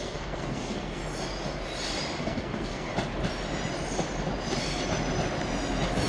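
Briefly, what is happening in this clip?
Trains running slowly over station pointwork.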